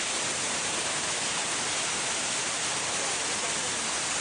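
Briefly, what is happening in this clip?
Shiraito Falls, many thin curtains of water pouring down a wide rock wall, making a steady, even rush of falling water.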